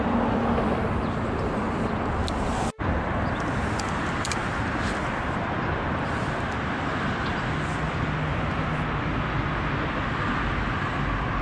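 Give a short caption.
Steady rumble of road traffic from highway overpasses.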